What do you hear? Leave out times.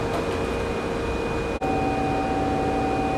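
Osaka Metro 21 series subway train standing at an underground platform.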